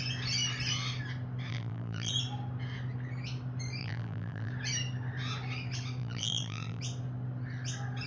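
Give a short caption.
Lorikeets screeching and chattering in many short, overlapping calls, over a steady low hum.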